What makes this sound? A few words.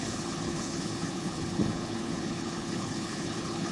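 combine harvester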